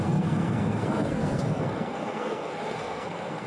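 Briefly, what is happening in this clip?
Ex-Vienna E1 tram passing on street track.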